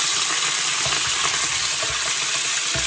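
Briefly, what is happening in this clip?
Oil sizzling steadily under a whole chicken frying in a pan, with the scrape and shuffle of a spatula as the bird is turned over.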